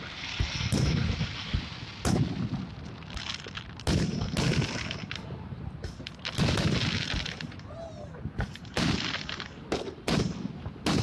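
Aerial firework shells bursting: about a dozen sharp bangs at irregular intervals, each followed by a low rumbling echo.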